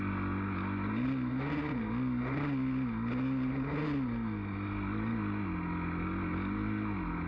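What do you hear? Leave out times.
Dirt bike engine under riding load, revving up and down as the throttle is opened and closed.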